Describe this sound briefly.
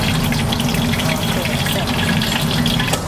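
Hot oil sizzling and crackling in a wok as freshly fried yardlong beans are lifted out in a wire strainer, over a steady low roar from the gas wok burner.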